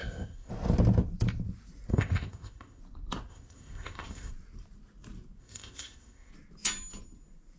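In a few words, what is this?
tire inflator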